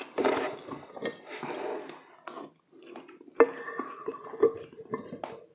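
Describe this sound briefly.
Close-miked eating of braised chicken (jjimdak): chewing mouthfuls, with chopsticks and a spoon clicking against the serving dishes. There are several louder bursts of chewing noise.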